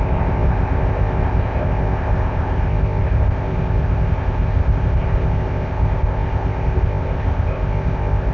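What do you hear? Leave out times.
Passenger train running: a steady low rumble.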